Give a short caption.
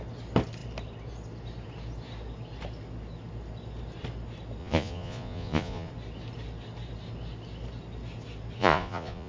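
Shovel digging in heavy, sticky wet clay: about a dozen sharp knocks and scrapes at uneven intervals.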